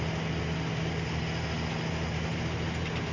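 Goods truck's diesel engine running steadily while cruising on the highway, a constant low drone with road noise.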